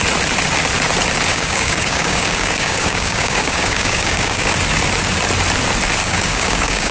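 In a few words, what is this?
rain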